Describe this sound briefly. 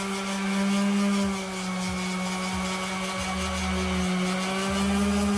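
Hyper Tough electric random orbital sander running steadily while sanding the edge of a wooden chopping board.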